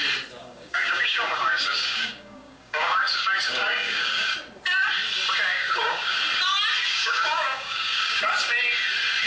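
Indistinct voices from the soundtrack of an in-cockpit aerobatic flight video playing over room speakers, with short pauses and a faint steady high tone underneath.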